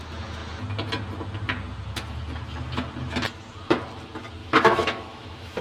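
Nut driver clicking as screws are backed out, then metallic knocks as the sheet-metal service panel comes off a Goodman condensing unit. A low steady hum lies under the first half and fades about three and a half seconds in.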